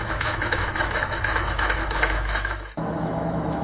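Rustling, clicking handling noise of a small metal part turned over in the hands close to the microphone, over a low hum. About three seconds in it cuts off abruptly to quiet room tone with a faint steady hum.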